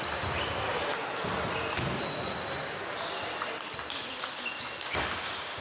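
Table tennis rally: a celluloid ball clicking sharply off bats and table in quick exchanges, with voices from the hall behind.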